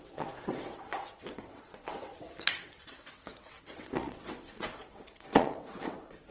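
Studded Vee Tire Snow Avalanche fat-bike tyre being worked onto its rim by hand: irregular knocks and rubbing of rubber against the rim, with sharper knocks about five seconds in and again near the end.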